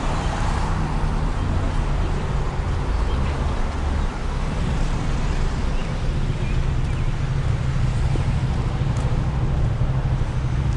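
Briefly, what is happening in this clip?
Steady low rumble of road traffic and engines, with a constant drone underneath.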